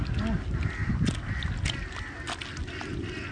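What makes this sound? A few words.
waterfowl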